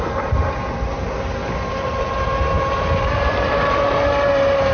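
Pro Boat Formula Fastech RC speedboat's water-cooled brushless motor (2000 kV on 4S) running flat out across the water with a steady whine. It grows louder and rises slightly in pitch around four seconds in, with wind buffeting the microphone.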